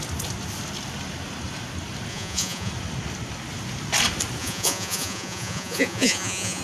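Steady outdoor background hum broken by a few short clicks and a breathy rush about three and a half seconds in, then two brief voice sounds near the end.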